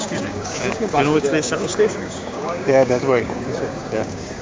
Oude Kerk, Amsterdam - Oude Kerk “Hey Ronnie, is that the Dam Square?”, Amsterdam